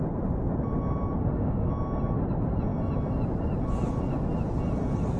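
A vehicle's reversing alarm beeps about once a second, each beep lasting about half a second, over a steady low rumble of vehicles and machinery.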